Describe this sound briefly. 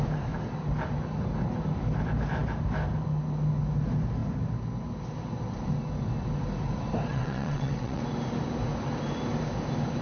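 Hong Kong Light Rail Phase I train running, heard from inside the passenger cabin: a steady low hum with wheel-on-rail rumble, the hum swelling a few times as the train picks up speed.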